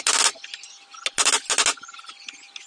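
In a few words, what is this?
wood chisel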